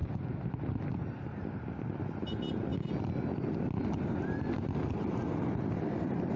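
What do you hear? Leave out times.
Aerial fireworks display going off without a pause: many bangs and crackles overlapping one another.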